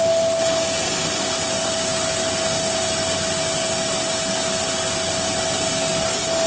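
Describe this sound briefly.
Carpet shampooer running steadily, its motor drawing suction through the hose and hand-tool nozzle held on the wet carpet: a rushing noise with a steady hum over it.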